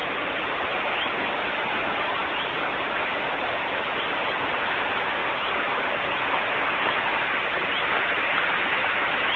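Large burning fuel-depot fire: a steady rushing noise without a break, swelling slightly near the end.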